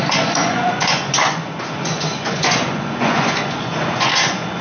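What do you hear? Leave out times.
Metal tools and parts clinking and knocking as they are handled in a machine shop.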